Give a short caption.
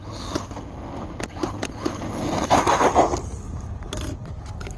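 Redcat Volcano RC truck driving on pavement.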